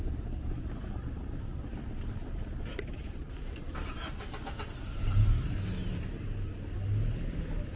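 A motor vehicle's engine running close by: a steady low rumble that swells briefly about two-thirds of the way through.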